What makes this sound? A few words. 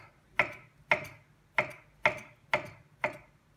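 knife chopping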